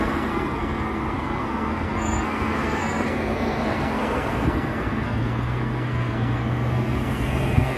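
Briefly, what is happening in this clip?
Road traffic on a wide multi-lane street: cars passing one after another, their tyre and engine noise swelling and fading.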